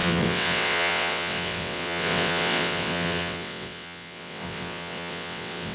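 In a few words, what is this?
pouring feed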